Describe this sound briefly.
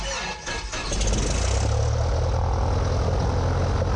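Cessna 172's air-cooled piston engine cranked by its starter.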